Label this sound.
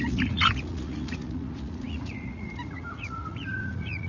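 bird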